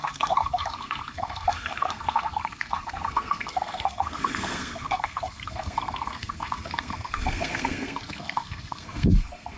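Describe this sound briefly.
Small creek water trickling and bubbling over rocks, a busy patter of little drips and gurgles.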